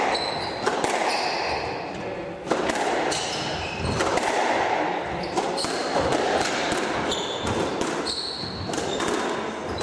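Squash rally: the ball cracking off racket strings and the court walls in quick irregular strikes, with sneakers squeaking on the wooden floor, echoing in the enclosed court.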